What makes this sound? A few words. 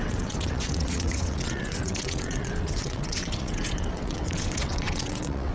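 wrapper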